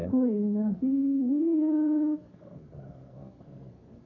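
A man's voice carrying a tune without accompaniment into a microphone: long held notes that bend slightly in pitch, halfway between singing and humming, for about two and a half seconds, then falling away to a faint murmur.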